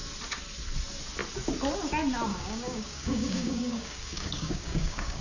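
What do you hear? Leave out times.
Food sizzling as it fries in a pan, an even hiss with a few sharp clicks of utensils.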